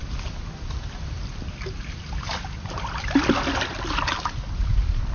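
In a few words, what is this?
water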